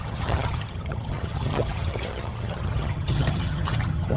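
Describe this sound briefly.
Heavy headwind noise on the microphone over choppy lake water, with small waves slapping and splashing against the hull of a Bergans Ally folding canoe and the odd paddle splash.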